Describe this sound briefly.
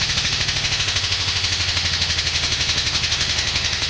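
Engine-driven band sawmill running under load as its blade cuts lengthwise through a large hardwood log: a steady engine drone with a high hiss of the saw cutting.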